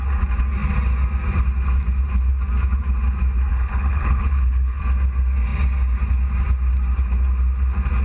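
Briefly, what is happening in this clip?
Dirt-track race truck's engine running steadily, heard from inside the cab as a constant heavy low rumble with road and wind noise over it.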